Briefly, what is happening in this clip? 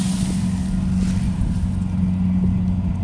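Rice combine harvester's engine running steadily, a low even hum.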